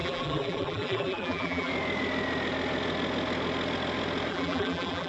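Tractor engine running loud and rough, with a low hum that drops away about half a second in and a high whine that falls in pitch a couple of seconds later.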